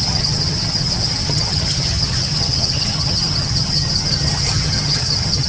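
Steady, unbroken high-pitched drone of insects in the forest canopy, over a constant low rumble.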